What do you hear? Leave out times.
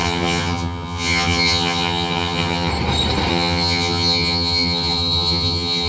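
Crawler bulldozer at work: a low diesel drone under high-pitched squealing and clanking from its steel tracks, dipping briefly a few times.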